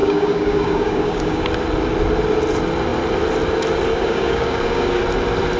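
Gyroor Urban Max C1 electric scooter under way at about 13.5 mph. Its motor gives a steady whine over low wind and road rumble.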